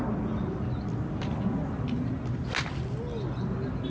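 A golf club striking a ball on a full swing: a single sharp, very short crack about three quarters of the way in, over a steady low background.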